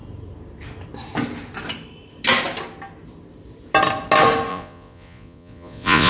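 Stainless-steel kitchenware clinking: four sharp metallic knocks, each with a short ring, the last two close together. A tap starts running near the end.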